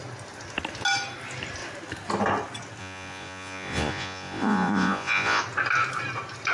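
Metal spoon clinking and scraping against a steel egg ring and a ceramic bowl as beaten egg is spooned into the ring in a frying pan, with a sharp ringing clink about a second in.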